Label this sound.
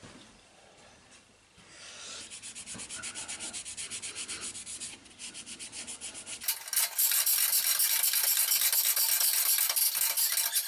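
metal rubbing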